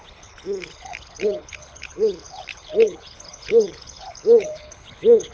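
A bird's low hooting call: one arched, rise-and-fall note repeated about every three-quarters of a second, starting about half a second in and growing louder. High-pitched chirps of small birds sound behind it.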